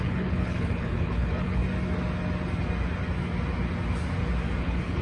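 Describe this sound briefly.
Otokar Kent C18 articulated diesel city bus heard from inside the passenger cabin.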